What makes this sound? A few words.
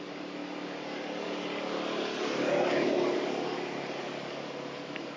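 motor vehicle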